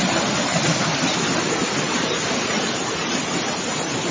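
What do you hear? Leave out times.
Small mountain stream cascading over rocks: a steady rush of white water.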